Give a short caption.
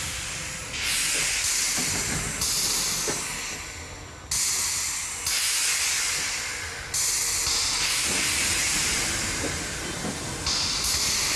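Soundtrack of Paris city sounds re-recorded underwater in the Seine.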